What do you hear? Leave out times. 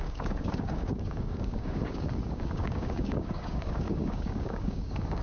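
Mountain bike rattling down a rough bike-park trail, with a dense run of irregular clicks and knocks from the bike and tyres over the ground. Wind buffets the microphone throughout.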